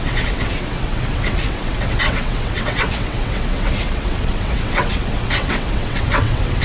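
Marker pen writing on paper: a string of faint, short pen strokes.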